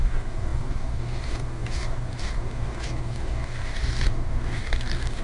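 Double-edge safety razor, a Gillette Travel Tech with a Personna Lab Blue blade on its second use, scraping through lathered stubble on the neck in a run of short strokes. A steady low hum runs underneath.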